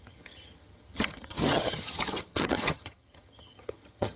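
Paper rustling and crinkling as sheets of paper, including the invoice, are pulled out of a cardboard shipping box, in a few bursts with sharp crackles, the loudest in the middle.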